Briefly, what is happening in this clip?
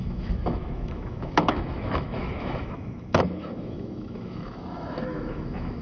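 Skateboard wheels rolling on a plywood skatepark surface, a steady low rumble.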